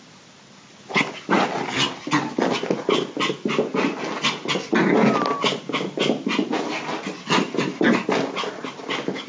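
Maltese dog panting hard and snuffling close to the microphone, in a fast, irregular run of breaths with a few brief pitched grunts. It starts about a second in, and the panting comes from excited zoomies play.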